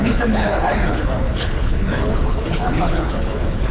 Berlin: Vermessungspunkt Maybachufer / Bürknerstraße - Klangvermessung Kreuzkölln ::: 23.07.2013 ::: 01:50
Berlin, Germany, 23 July, 01:50